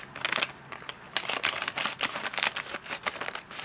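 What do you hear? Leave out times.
Scissors cutting open a crinkly snack packet.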